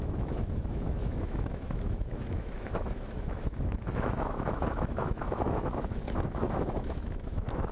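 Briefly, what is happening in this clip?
Wind rushing over the microphone with the rumble and rattle of mountain bike tyres rolling fast down a loose gravel trail.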